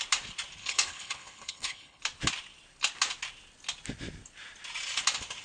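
Irregular light clicks and knocks, made while working at a Yamaha Vino scooter whose engine is not yet running.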